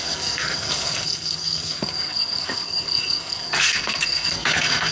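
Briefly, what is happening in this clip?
Crickets chirping in a steady high-pitched chorus.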